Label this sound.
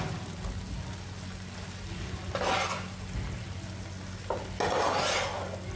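frying pan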